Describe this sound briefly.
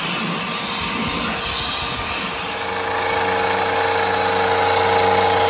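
Hoover UH72600 upright vacuum running with its brush-roll cover off, motor and belt-driven brush roll spinning.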